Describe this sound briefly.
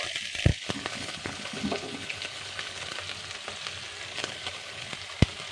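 Hot coconut oil sizzling in a pan with mustard seeds, urad dal and dried red chillies as chopped onion, curry leaves and green chillies are dropped in, with scattered light clicks through the steady hiss.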